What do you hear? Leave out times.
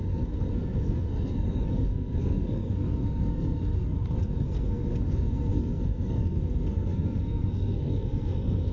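Cabin noise inside an Airbus A321neo rolling on the runway: a loud, steady low rumble of engines and wheels, with a faint steady whine above it.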